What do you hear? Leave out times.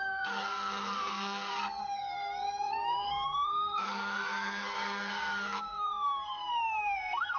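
Fire engine sirens sounding.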